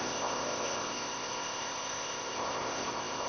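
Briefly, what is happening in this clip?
Milling machine spindle running with an end mill side-cutting a steel block, a steady whine with several held tones that starts abruptly and holds an even level.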